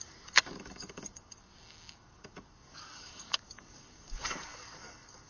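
Sharp clicks and knocks of fishing tackle in a kayak as a baitcasting rod and reel is cast and then reeled in, with a run of rapid fine ticking from the reel between about a half and two seconds in and a louder scuffing noise near four and a half seconds in.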